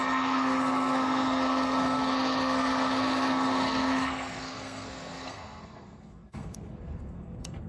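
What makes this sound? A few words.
heat gun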